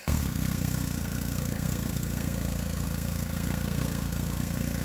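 A motor starts abruptly and runs with a steady, low pulsing hum.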